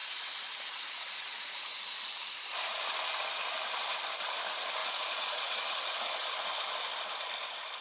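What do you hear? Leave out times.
Stream water running down small cascades over red porphyry rock into natural pools.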